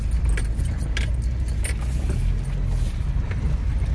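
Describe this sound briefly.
Inside a car's cabin as it drives slowly over a rough, muddy dirt road: a steady low rumble with many scattered clicks and rattles.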